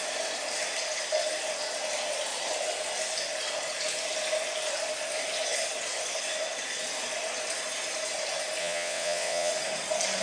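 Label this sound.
water tap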